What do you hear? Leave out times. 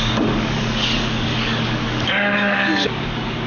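Pool balls rolling on the felt of a pool table after a shot.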